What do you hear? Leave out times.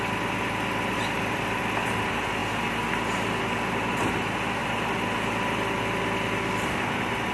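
Volvo FM 370 refuse truck's diesel engine idling steadily, with a steady high tone running over the hum.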